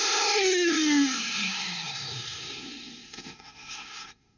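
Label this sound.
rotary tool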